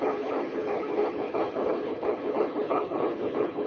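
O-scale model steam train running on three-rail track: a steady rumble of wheels on the rails, with a rhythmic beat about three times a second.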